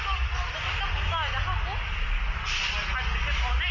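Busy city street sounds: a steady low rumble of traffic under the voices of passersby talking, with a brief hiss about two-thirds of the way through.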